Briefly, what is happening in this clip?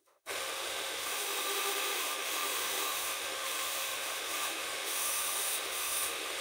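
Wood lathe running with a turning chisel cutting the spinning wood blank: a steady scraping hiss over the lathe's hum.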